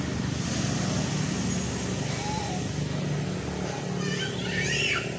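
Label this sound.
vehicle engine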